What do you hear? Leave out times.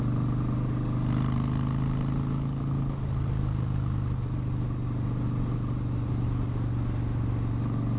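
2017 Harley-Davidson Street Bob's V-twin running through Vance & Hines Short Shots straight pipes while cruising at a steady pace.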